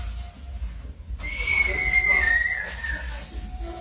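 A single whistled note, held for about a second and a half, wavering slightly and dipping in pitch as it fades.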